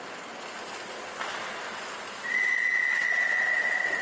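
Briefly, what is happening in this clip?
Bicycle riding on training rollers, a steady hum of tyres and rollers echoing in a large hall.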